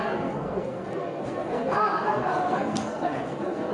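Crowd of spectators chattering and calling out around a boxing ring, with louder single voices near the start and about two seconds in. One sharp click about three seconds in.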